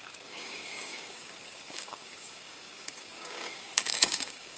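Masking tape being peeled off a painted diecast car body with metal tweezers: faint scattered crinkles and ticks, with a short cluster of louder scratchy clicks about three and a half seconds in.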